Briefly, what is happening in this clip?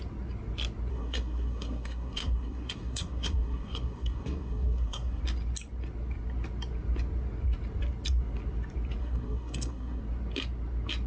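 A person chewing salted, pressed cucumber pickle, with many irregular sharp crunches and clicks throughout. A steady low hum sits under it.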